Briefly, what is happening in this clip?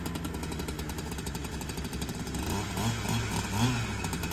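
Two-stroke chainsaw running, idling with repeated short revs that rise and fall back.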